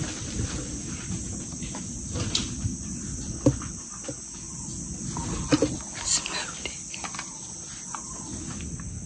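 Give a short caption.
Crickets chirring steadily at a high pitch, faint.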